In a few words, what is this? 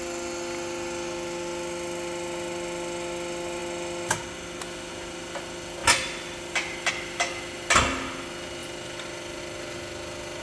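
hydraulic press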